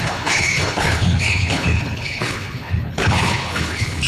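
Squash rally: the ball struck by racquets and smacking off the walls in a series of sharp hits, mixed with short high squeaks of court shoes on the wooden floor.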